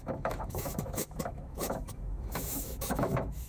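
Aerosol lithium-grease spray hissing in short bursts onto the bottom of a 3D printer's Z-axis lead screw, the longest hiss about two-thirds of the way through. Clicks and knocks of the can and hands against the printer run throughout.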